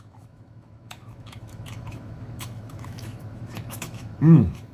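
Close-miked chewing of crunchy green salad (lettuce, cucumber and green pepper): a run of crisp, irregular crunches, with a short hummed "mmm" near the end.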